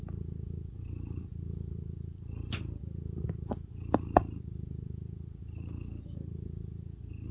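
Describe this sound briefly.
Tuxedo cat purring steadily, the low purr swelling and fading with each breath.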